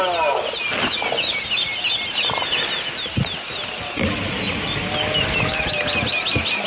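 Red deer stag roaring in the rut: a drawn-out call that rises and falls and ends about half a second in, with fainter calls later. Small birds chirp in quick series in the second half, over scattered sharp clicks.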